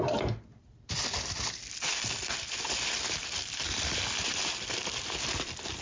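Packaging being unwrapped by hand, crinkling continuously from about a second in. Just before, a brief handling bump.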